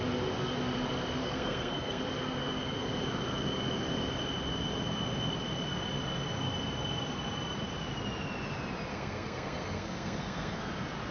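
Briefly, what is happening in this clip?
BTS Skytrain electric train running with rumbling rail noise.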